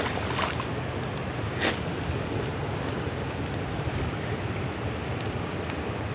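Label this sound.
rustling vegetation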